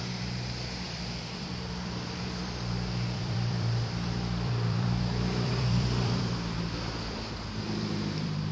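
Car traffic driving through an intersection close by: engine hum and tyre noise, swelling as a car passes close about five and a half seconds in and again near the end.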